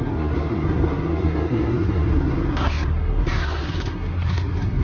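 Packing tape being ripped off bubble wrap, with the plastic crinkling: two loud rasping tears about three seconds in. A steady low hum runs underneath.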